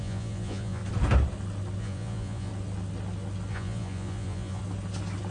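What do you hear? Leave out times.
A metal ladle clinking and scraping against a cooking pot while food is stirred: a dozen or so scattered knocks.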